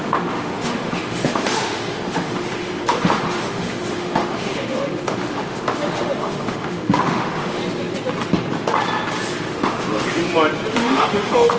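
Tennis balls being struck with rackets and bouncing on an indoor court: sharp pops at irregular intervals that echo in a large hall, with voices in the background.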